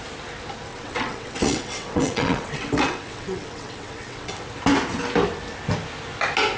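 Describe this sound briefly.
Dishes and cutlery clinking and clattering at a kitchen sink: a string of irregular knocks and clinks.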